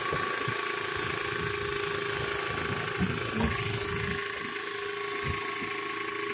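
A boat engine runs steadily with a constant hum, and a couple of brief knocks come about halfway through.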